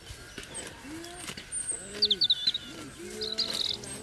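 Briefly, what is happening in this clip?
Forest birds chirping repeatedly in short high calls.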